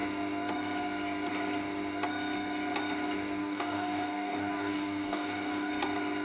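Record Power WG250 wet stone grinder running with a steady hum, with a light tick repeating about every three-quarters of a second.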